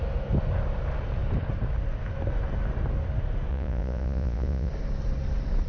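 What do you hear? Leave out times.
A Jeep driving along a rocky dirt trail: a steady low rumble of engine and tyres, with scattered small clicks and knocks from stones under the tyres and wind buffeting the microphone.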